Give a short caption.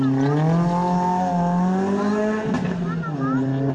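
Rally car engine working hard on a street stage, its pitch rising and falling with throttle and gear changes.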